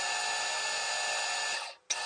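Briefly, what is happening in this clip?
Metal lathe running, its gear train giving a steady whine.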